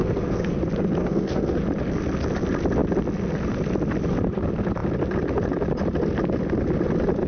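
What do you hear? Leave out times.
Wind buffeting the microphone of a rider on the move: a steady, heavy low rumble that does not let up.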